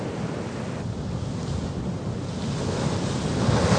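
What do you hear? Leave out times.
Heavy ocean swell breaking on rocks.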